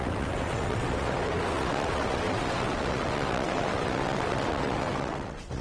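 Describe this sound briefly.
Loud, steady roar of engines and rushing wind.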